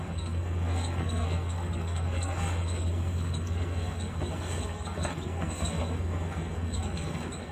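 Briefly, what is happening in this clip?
Engine drone and road noise inside the cabin of a moving intercity bus, with occasional rattles and knocks from the body.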